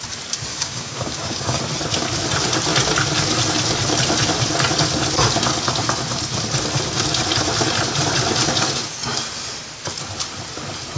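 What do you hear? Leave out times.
Hands working a thick flour-and-liquid cake batter in a ceramic bowl.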